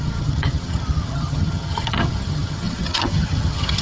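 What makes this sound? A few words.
knife chopping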